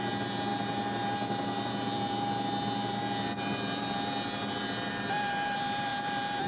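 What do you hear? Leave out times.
Steady cabin noise inside a CH-47 Chinook helicopter in flight: the drone of its engines and rotor drive with a constant high whine.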